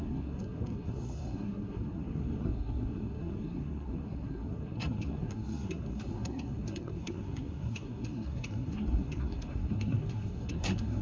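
Steady low engine and road rumble inside a moving pickup truck's cabin, with light, regular ticking in the second half.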